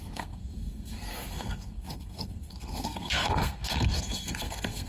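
Picture-book page being turned by hand: faint paper rustles, then a louder swish and flap of the page about three and a half seconds in.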